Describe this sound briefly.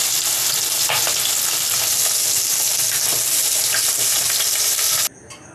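Fish pieces sizzling and spitting in hot oil in a wok, with a few sharp clicks of a metal spatula turning them.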